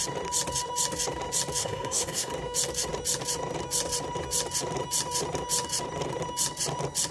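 Small stepper motors of a DIY pen plotter built from old CD drive mechanisms, moving the pen in short, quick buzzing bursts several times a second over a steady high whine as it draws.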